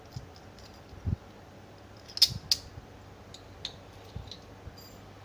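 Stainless steel chain handcuffs being handled: a low knock, then two sharp metal clicks about a third of a second apart near the middle, followed by a few lighter ticks and taps.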